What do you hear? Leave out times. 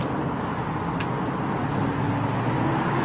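Steady roar of road traffic.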